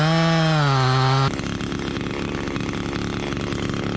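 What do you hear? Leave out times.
Gas chainsaw cutting into a fallen pine log, run at full throttle with the engine speed dipping again and again as the chain bites.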